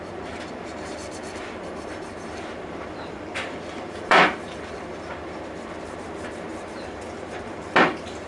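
Sharp knocks of a hand on a wooden ash hammer handle over a steady background hiss: one loud knock about three and a half seconds in, then three more close together near the end.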